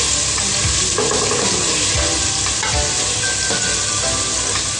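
Crushed garlic sizzling in hot cooking oil in a pot while a silicone spatula stirs it, with a few short scrapes and taps of the spatula against the pan.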